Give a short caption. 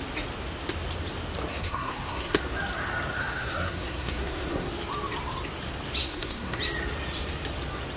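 Birds calling.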